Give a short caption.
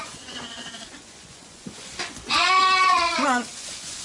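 Zwartbles lambs bleating repeatedly while waiting for the bottle.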